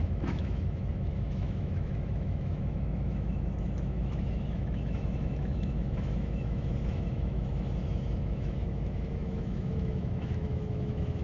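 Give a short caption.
EMD RS1325 diesel locomotive running while it rolls slowly along the track, heard from on board.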